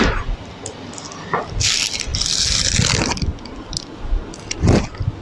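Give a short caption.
Handling sounds of a ceramic serving plate on a marble counter: a few sharp knocks as the plate is shifted and set down and garnishes are placed.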